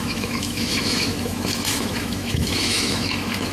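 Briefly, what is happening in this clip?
A person eating air-fried chicken and vegetables close to the microphone: chewing with scattered clicks and clinks of dishes and cutlery.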